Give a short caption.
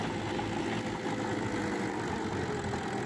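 Small crawler bulldozer's diesel engine running steadily while pushing mud, a continuous low drone with the pitch sagging a little now and then.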